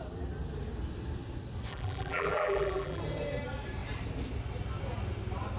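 A dog barks off-camera, a short double bark about two and a half seconds in. A high chirp repeats about four times a second throughout.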